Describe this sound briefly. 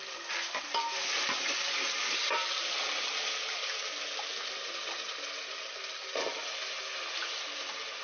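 Tomato sauce frying in oil in a metal pot, sizzling with a steady hiss, with clicks and knocks from a wooden spoon stirring in freshly cut tula.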